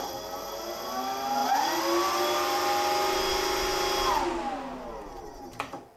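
Twin brushless electric motors of a Hangar 9 Twin Otter RC model spinning their propellers in reverse: a whine that rises about one and a half seconds in, holds steady, then winds down and fades near the end.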